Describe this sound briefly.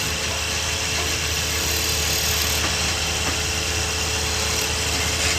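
Wood lathe running with a steady low motor hum while a hand-held gouge cuts into a spinning wooden spindle, the steel scraping off shavings.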